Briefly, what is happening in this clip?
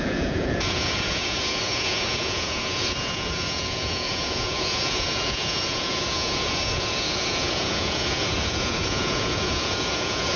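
Boeing 747 jet engines running at low power on the ground, a steady rumble and whine.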